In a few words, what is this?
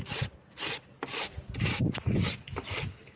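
grater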